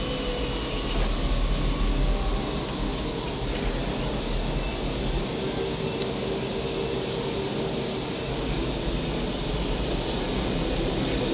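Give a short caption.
Jet engines running, with several high whines slowly rising in pitch over a steady low rumble, as in a spool-up before launch.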